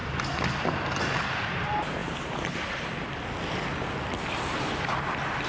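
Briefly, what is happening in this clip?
Ice hockey skates scraping and carving on rink ice, a steady hiss with occasional faint knocks of sticks and puck.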